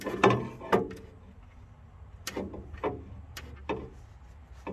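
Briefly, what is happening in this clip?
Cutting torch burning through steel flat bar.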